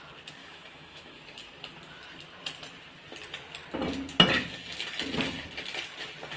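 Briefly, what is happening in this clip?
Steel spatula scraping and knocking against a frying pan as a slice of French toast is turned. Faint frying with small ticks comes first.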